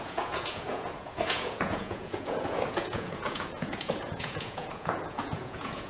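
Hooves of a small horse walking on sandy indoor-arena footing: a run of irregular hoofbeats, roughly two a second.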